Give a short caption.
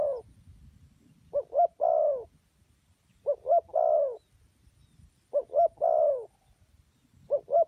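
Spotted dove cooing, the lure call of a decoy bird.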